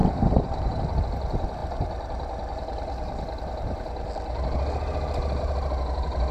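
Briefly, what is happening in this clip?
Honda NC700X's parallel-twin engine running as the motorcycle rides a dirt track, its pitch rising and falling with the throttle.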